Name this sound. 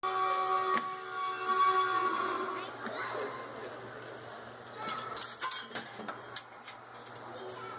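clinks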